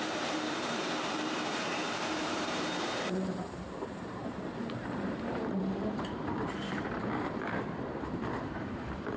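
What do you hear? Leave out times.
ICE 3M high-speed train standing at the platform with its doors open, a loud steady hiss from its ventilation and auxiliary equipment.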